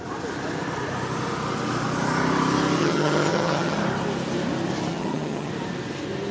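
A motor vehicle's engine running and passing, a steady hum that grows louder toward the middle and then eases off a little.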